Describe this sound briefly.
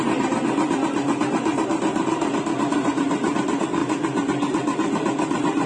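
Steady, rapid ringing and beating of Ganga aarti bells and drums, dense and unbroken.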